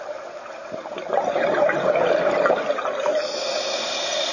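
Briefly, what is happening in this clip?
Scuba diver breathing through a regulator underwater.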